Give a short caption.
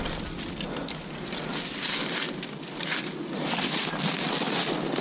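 Forest soil and leaf litter crunching and rustling in irregular bursts, as the ground is dug and worked while metal detecting.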